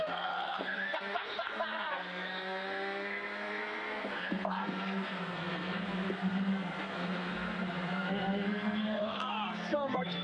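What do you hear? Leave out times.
Citroën R5 rally car's turbocharged four-cylinder heard from inside the cabin, pulling away hard and accelerating through the gears: the engine note climbs, drops back at each upshift, and climbs again, again and again.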